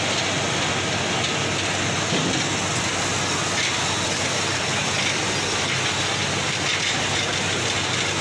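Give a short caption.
Borewell drilling rig working, a steady loud mechanical noise.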